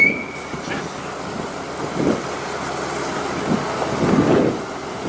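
Wind gusting on the microphone, with faint voices.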